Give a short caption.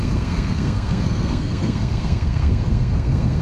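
A motorcycle riding at road speed: a steady low rumble of engine and road with wind buffeting the helmet-mounted microphone.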